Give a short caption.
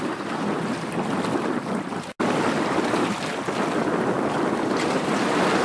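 Steady wind rushing over the microphone over harbour water, with no engine tones heard.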